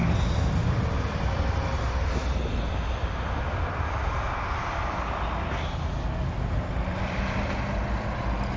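Diesel dump-truck snowplow passing close, its engine rumbling steadily while its front and wing blades push and scrape through the snow on the road. A pickup truck follows near the end.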